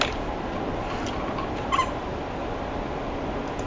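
Steady low hiss from a desk microphone, with a few faint, widely spaced clicks from a computer mouse and keyboard.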